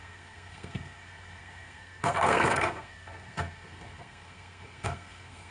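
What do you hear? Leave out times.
Plastic K'nex pieces being handled and fitted together.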